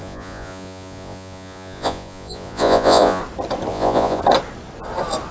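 Metal lever door handle and its fittings clicking and rattling as the loosened handle is worked off the door. There is one click about two seconds in, then a burst of clicks and rattles lasting about two seconds.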